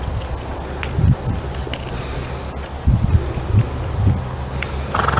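Horse loping on soft arena sand, its hooves landing in dull, uneven thuds, with a short breathy snort near the end.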